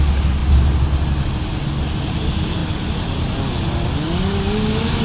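City street traffic: motor vehicles driving past with a steady hiss and a low rumble that is strongest in the first second. From about four seconds in, a pitched engine note rises and then dips slightly.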